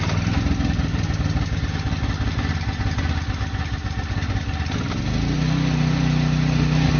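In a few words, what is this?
generator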